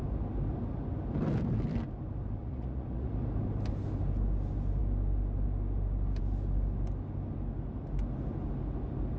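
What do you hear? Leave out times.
Road noise inside a moving car's cabin: a steady low rumble of engine and tyres on a wet highway. A few brief louder swells come through it.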